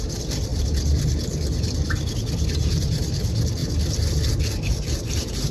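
Bamboo tea whisk brushing rapidly through liquid in a small ceramic bowl: a steady, quick scratchy swishing.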